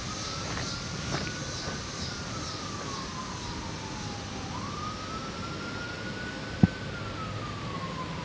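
A siren wailing: one clear tone rising, then falling slowly, in two long cycles of about five seconds each, over a steady high hiss. There is a single sharp click about six and a half seconds in.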